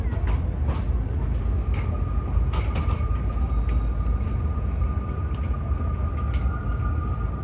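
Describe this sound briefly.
Train running.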